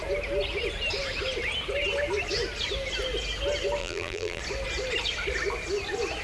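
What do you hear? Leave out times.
Birdsong: many high chirps and trills.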